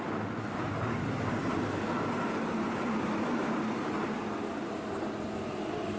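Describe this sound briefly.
Keihan electric commuter and limited-express trains running past at close range.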